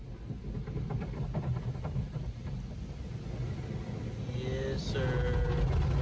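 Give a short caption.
Automatic car wash spraying water and foam onto an SUV, heard from inside the closed cabin.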